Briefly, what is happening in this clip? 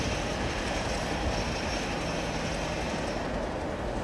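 Class 37 diesel-electric locomotive with its English Electric V12 engine running as it hauls tank wagons slowly through the station, wheels clicking over the rail joints.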